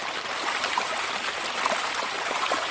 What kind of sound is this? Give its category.
Soundscapes > Urban